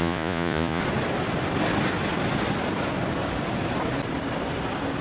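Steady, loud ambience of a busy exhibition hall: indistinct crowd noise with no clear voice standing out, cutting off suddenly at the end.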